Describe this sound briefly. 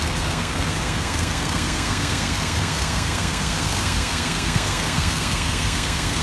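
Heavy rain falling steadily on a wet street and pavement, a continuous hiss with a low rumble underneath.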